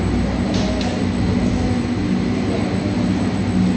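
Rice-noodle sheet coating machine running: a steady low mechanical drone and hum with a faint high whine, no change throughout.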